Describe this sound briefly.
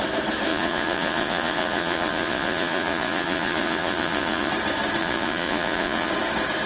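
Electric chaff cutter (9ZT-0.4 straw and grass chopper driven by a 3 kW single-phase electric motor) running steadily while straw is fed in to be chopped.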